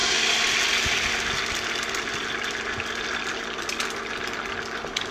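An egg sizzling as it hits hot clarified butter in a cast-iron pan. A frying hiss with fine crackles starts suddenly and eases slightly as the egg sets.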